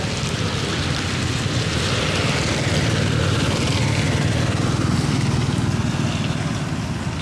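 Steady outdoor background noise: a low rumble under a hiss. It swells a little around the middle and then eases off.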